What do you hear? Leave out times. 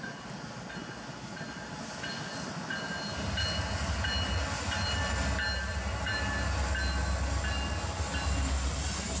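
Union Pacific freight train approaching and passing close behind GE ET44AC and EMD SD70M diesel-electric locomotives.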